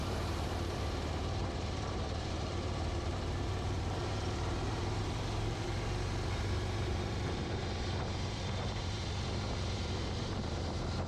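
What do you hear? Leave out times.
Motorcycle engine running steadily while riding, with wind and road rush on the bike-mounted microphone.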